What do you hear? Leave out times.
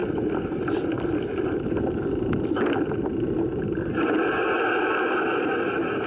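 Mountain bike descending a dirt forest trail, heard from a camera on the bike or rider: a steady, loud rumble of tyres on dirt and rushing air, with frequent rattles and knocks from the bike over bumps and roots.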